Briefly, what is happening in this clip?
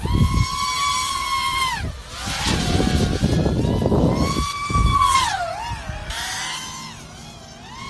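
Brushless motors of a 4-inch FPV quadcopter whining, the pitch rising, holding and falling again several times as the throttle is worked.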